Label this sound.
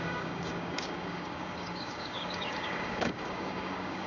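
car door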